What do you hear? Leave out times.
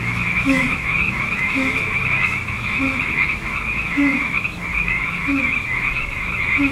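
Frogs croaking.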